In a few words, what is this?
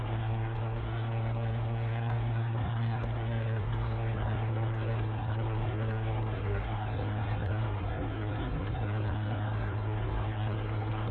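motorcycle engine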